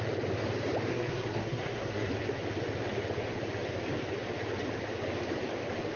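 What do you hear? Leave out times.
Steady rush of a fast-flowing river current.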